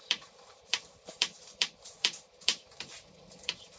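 Kitchen knife dicing a ripe avocado into small cubes on a wooden cutting board: a run of sharp taps of the blade on the board, about two a second and unevenly spaced.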